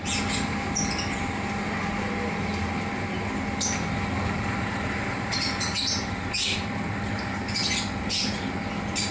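Lovebird giving short, sharp, high-pitched calls at irregular intervals, more often in the second half, over a steady background hum.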